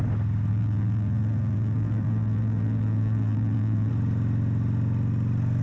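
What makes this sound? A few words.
motorcycle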